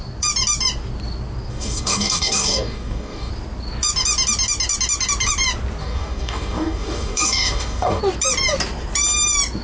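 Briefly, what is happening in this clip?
Squeak sounds played through a cell phone's speaker.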